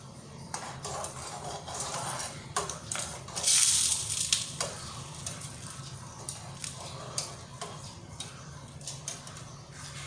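A wire spring whisk stirring hot tea in a small aluminium saucepan, with repeated clicks and scrapes of metal on the pan and one louder, hissy burst about three and a half seconds in, over a steady low hum.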